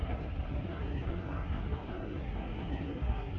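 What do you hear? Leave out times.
Steady, loud roar of Niagara Falls' falling water, with faint voices of people mixed in.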